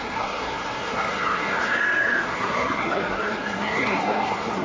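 An emergency vehicle siren starting up over steady street traffic noise: a short steady tone about two seconds in, then slow rising wails that repeat.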